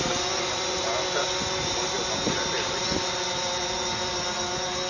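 Multirotor drone flying, its propellers giving a steady, even hum with several fixed pitches, over a low rumble.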